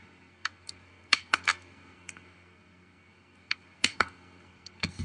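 Typing on a computer keyboard: irregular key clicks, a few scattered at first, then a quicker run of keystrokes near the end.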